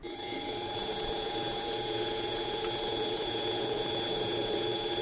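Benchtop mini metal lathe switched on with a click just after the start, its spindle then running at about 2,500 rpm with a steady whine of several even tones.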